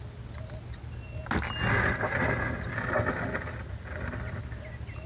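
Mostly faint sound as a gillnet is hauled by hand over the side of a wooden canoe: one sharp knock about a second in, then about a second of water splashing and dripping off the net, and a smaller click a little later. A faint steady high insect drone runs underneath.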